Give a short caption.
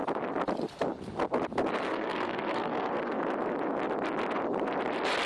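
Wind buffeting the microphone of a moving off-road vehicle on a rough dirt trail, with scattered knocks and jolts.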